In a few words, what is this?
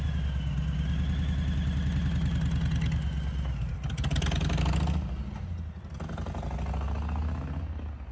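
motorcycle engine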